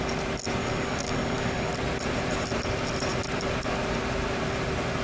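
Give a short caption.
Tektronix RM585A tube oscilloscope's cooling fan running with a steady low hum, the scope powered on its heater supply only.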